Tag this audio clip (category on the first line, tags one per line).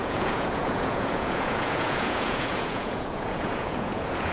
Soundscapes > Nature
ambience
beach
field-recording
northern-sea
sea
water
waves